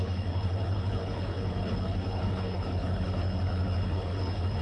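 Indian Railways passenger coaches rolling along a station platform: a steady, loud low rumble with thin high squeals from the wheels on the rails.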